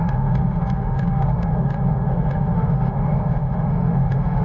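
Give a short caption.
1950 Dodge pickup truck's engine running steadily under load at racing speed, heard from a camera mounted on the outside of the truck.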